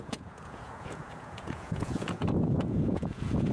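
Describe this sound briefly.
A car door being worked at by hand.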